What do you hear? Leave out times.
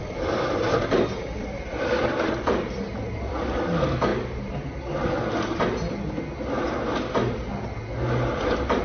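Bizerba A 404 FB automatic slicer running empty: its drive hums under a steady, regular cyclic clatter of the slicing and conveyor mechanism, with light clicks on each cycle.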